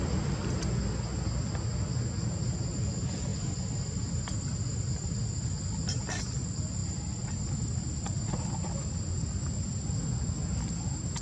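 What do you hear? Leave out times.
Steady high-pitched insect drone in two constant tones.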